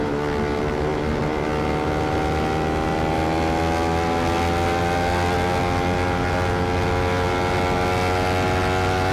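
Suzuki GSX motorcycle with a short Pro Liner aftermarket exhaust running hard at speed: the engine note climbs slowly and steadily as it accelerates through one gear, with wind noise underneath.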